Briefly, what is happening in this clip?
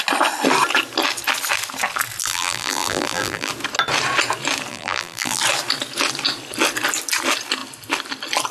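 Close-miked eating of bulgogi beef. It starts fairly quiet.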